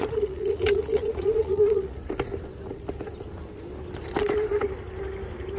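Electric kick scooter's motor whining at a steady pitch, fading out about two seconds in and coming back near the end. Sharp clicks and knocks come through as the scooter rattles over a rough dirt track.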